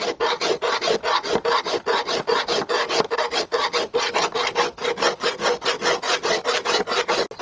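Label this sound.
metal file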